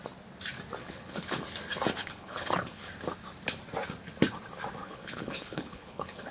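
Labrador retriever puppy mouthing and nudging a rubber toy on grass and dirt: irregular soft clicks, scuffs and rustles.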